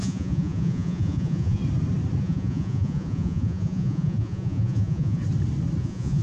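Steady low rumble, with a few faint clicks.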